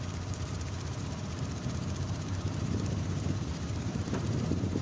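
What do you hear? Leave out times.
A fishing boat's engine running steadily, with a steady low hum and overtones.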